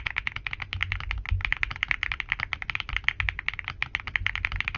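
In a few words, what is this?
mechanical keyboard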